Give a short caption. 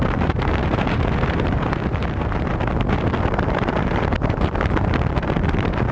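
Strong wind rushing over the microphone on an open fishing boat at sea: a steady, loud rush, heaviest in the low end.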